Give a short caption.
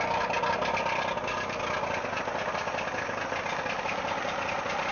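Mercury outboard motor running steadily with its cowling off, its propeller shaft driving a hydraulic dynamometer for an output test. The engine has just fired up and holds an even speed throughout.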